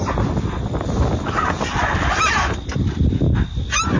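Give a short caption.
Honda CRF450R dirt bike being rolled backwards off a pickup bed and down an aluminium loading ramp, its engine not running: scattered knocks and clanks from the wheels and ramp, with scuffing and low rumbling handling noise.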